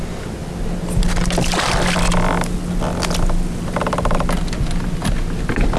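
Light splashes and handling noises at the kayak's side as a pool-noodle fishing jug, its line tangled round a channel catfish, is let go into the river, over a steady low hum.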